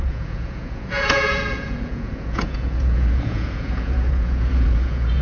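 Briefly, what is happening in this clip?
Steady low rumble of a motor vehicle.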